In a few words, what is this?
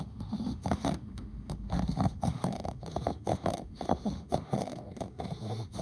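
dog snoring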